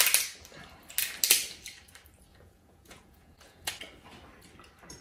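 Cooked shellfish shell being cracked and broken apart by hand, giving sharp crackling crunches: a loud one at the start, two more a little over a second in, and one near the end.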